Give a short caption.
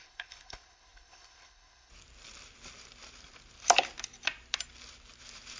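Metal hand tools and parts clinking and knocking on an automatic transmission while bolts are being removed.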